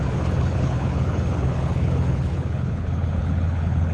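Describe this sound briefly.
Ram 2500 pickup's engine idling steadily.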